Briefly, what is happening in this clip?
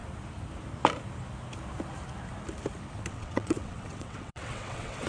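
Wood fire in a clay stove with scattered sharp pops and knocks as firewood is pushed in.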